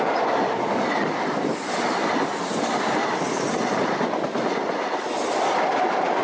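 Network Rail's yellow High Speed Train measurement set passing close by at speed: a steady rush of wheels on rail and coaches, getting louder about five and a half seconds in as the rear Class 43 power car goes by.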